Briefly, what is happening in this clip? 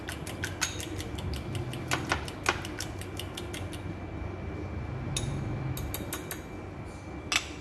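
A metal fork beating eggs in a ceramic bowl.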